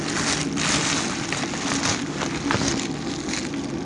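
Plastic bubble wrap being handled and pulled open by hand: irregular crinkling and rustling with scattered small crackles.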